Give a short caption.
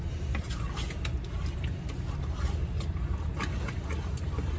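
Spoon stirring a thick apple butter mixture in a stainless steel stockpot, with scattered scrapes and light knocks against the pot, over a steady low hum.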